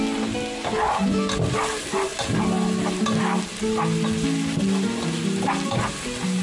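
Chopped onion sizzling as it fries in butter in a nonstick pot, with a spatula stirring it and scraping and clicking against the pan bottom every so often. The onion is being softened until golden.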